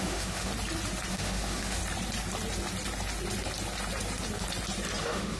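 Watery masala gravy with boiled eggs simmering in a kadai, a faint, steady crackle of small bubbles popping. A light clink near the end as a steel lid is set on the pan.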